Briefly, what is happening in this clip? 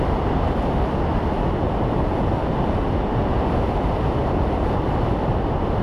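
Steady loud wind rushing over the microphone of a handlebar-mounted GoPro as a bicycle rides along at speed, mixed with road noise.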